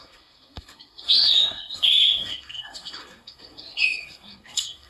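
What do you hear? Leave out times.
Caged canaries chirping.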